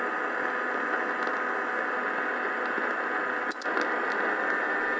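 Prunus J-15 DSP portable radio hissing with steady medium-wave static through its speaker while being tuned across the AM band. About four seconds in there is a short click and dropout as the DSP tuner steps.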